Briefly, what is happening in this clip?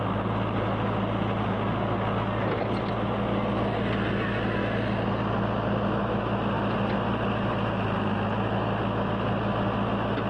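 JCB 3DX backhoe loader's diesel engine running at a steady speed, a constant low drone with no revving.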